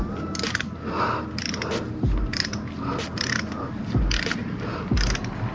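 Hand ratchet clicking with irregular metal knocks as it works a bolt on the timing cover and water pump of a Ford 460 V8.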